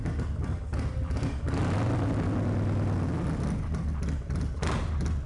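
Harley-Davidson Fat Bob's 114-cubic-inch Milwaukee-Eight V-twin, fitted with an S&S 475G cam chest kit and a TBR Shorty 2-into-1 exhaust, running loud with a choppy, uneven beat. It swells briefly about one and a half to three and a half seconds in.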